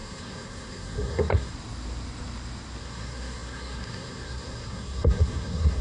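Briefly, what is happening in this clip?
Bumps and knocks of a microphone being handled and its stand adjusted.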